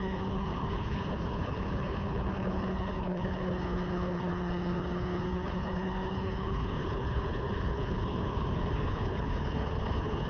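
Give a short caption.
125cc TaG two-stroke kart engine at racing speed.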